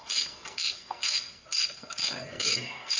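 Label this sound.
ratchet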